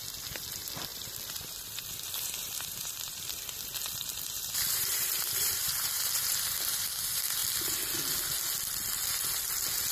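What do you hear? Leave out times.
Food sizzling in a hot pan, a steady hiss with fine crackling spatter.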